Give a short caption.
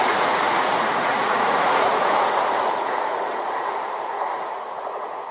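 A train passing on the line.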